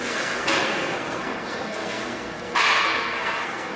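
Two sharp hockey impacts of stick and puck, about two seconds apart, the second louder, each echoing through the indoor rink over a steady murmur of arena noise and distant voices.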